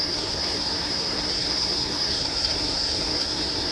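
A steady high-pitched whine over an even background hiss, with a faint low hum underneath; nothing starts or stops.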